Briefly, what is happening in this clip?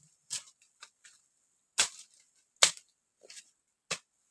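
Footsteps crunching through dry leaf litter and twigs on the forest floor: about eight faint, irregular crunches, with near silence between them.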